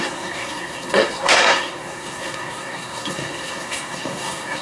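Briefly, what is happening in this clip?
Kitchen work on a countertop.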